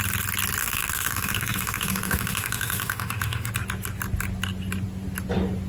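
Homemade paper-and-cardstock prize wheel spinning down, its toothpick pegs flicking a paper pointer flap in faint rapid clicks. The clicks slow and space out, and the last one comes about five and a half seconds in as the wheel stops.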